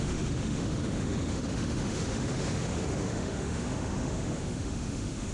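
Ocean surf washing in over the sand right at the microphone, a loud steady rush of foaming water that eases near the end, with wind buffeting the microphone.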